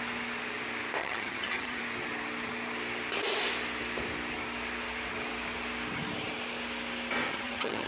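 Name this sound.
metal frame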